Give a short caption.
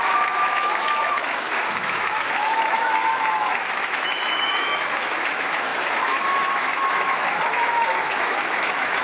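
Audience applauding steadily and loudly, with voices calling out among the clapping.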